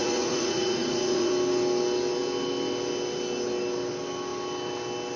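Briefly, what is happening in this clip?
Hurco VM1 vertical machining center running a program, its spindle turning at about 4,100 rpm: a steady machine hum with a whine made of several steady tones.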